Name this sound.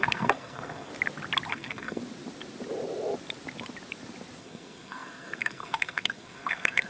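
canoe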